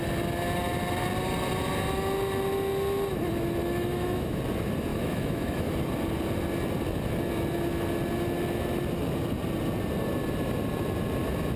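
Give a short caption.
Superbike engine at high revs heard onboard, its note climbing through the gears and dropping at the shifts.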